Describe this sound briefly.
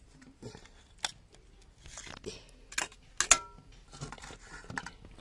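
Metal spoon clinking and scraping against a steel cooking pot and a stainless steel plate as chicken curry is dished out: a handful of sharp, separate clinks with softer scraping between them.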